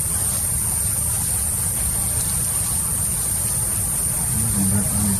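Steady outdoor forest background: a continuous high-pitched hiss, like an insect drone, over a low rumble, with a few faint short low hums near the end.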